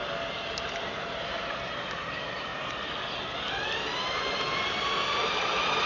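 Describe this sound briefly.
The small electric motor of a Playmobil RC freight locomotive (set 5258) whines as the train runs along plastic track. Its pitch rises and falls slowly as the speed changes.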